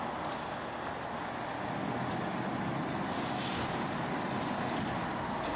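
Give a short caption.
Fire apparatus engines running in the firehouse, the rumble building steadily.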